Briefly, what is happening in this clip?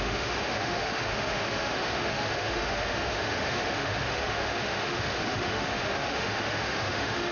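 Steady machine-like hum with a hiss behind it and a few faint high blips now and then.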